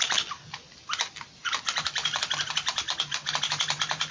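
Handheld light-up spinning toy clicking: a few loud clicks at the start, then a steady rapid run of even clicks, about ten a second, over a faint low hum.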